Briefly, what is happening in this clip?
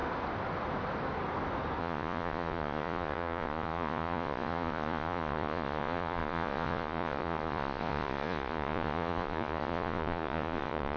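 Diesel freight locomotive running as it approaches, a steady low rumble that grows a little louder as it draws near, hauling a train of empty aggregate hopper wagons.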